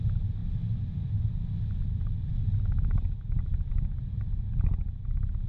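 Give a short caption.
Steady low rumble of a car driving at highway speed, heard from inside the cabin: engine and tyre noise with no change in pace.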